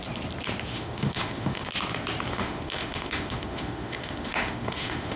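Plastic snack packet crinkling as it is handled and pulled open by hand, in irregular sharp crackles.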